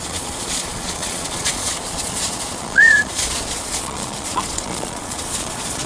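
Dry leaves rustling and crackling under several seven-week-old greyhound puppies as they play-fight, with one short, high yelp from a puppy about halfway through that rises and then levels off.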